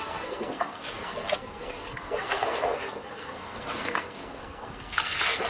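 Rafting paddles dipping and splashing into river water in irregular strokes about a second apart, with water washing along the inflatable raft and a low wind rumble on the microphone.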